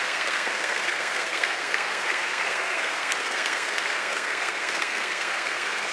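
A chamber full of legislators applauding together: steady, even clapping.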